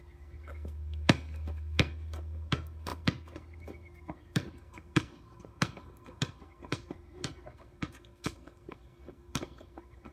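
A basketball being dribbled, a run of sharp bounces about every half-second to second, the loudest two between a half and two seconds in.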